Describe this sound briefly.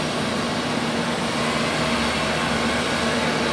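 Steady drone of the passing Uraga-class minesweeper tender Bungo's diesel machinery, a low hum over a broad wash of noise, slowly growing louder as the ship comes abeam.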